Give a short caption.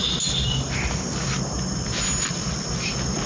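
Night insects, crickets among them, keep up a steady high drone.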